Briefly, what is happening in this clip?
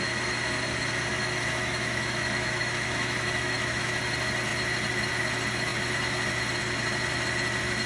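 Logan 10-inch metal lathe running steadily with a strong low motor hum while a boring bar takes a pass inside an aluminium bore.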